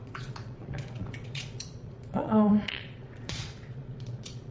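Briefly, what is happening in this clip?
Crab leg shells being cracked and picked apart by hand: a scatter of sharp cracks and clicks.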